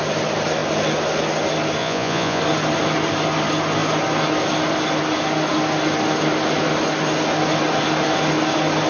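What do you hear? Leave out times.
YT-2 two-colour printing machine running while printing PE plastic film: a steady mechanical whir with a constant low hum.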